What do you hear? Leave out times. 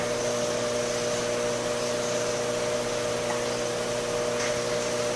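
Steady electrical hum of running aquarium equipment, several tones over a faint hiss, with a few faint tiny ticks.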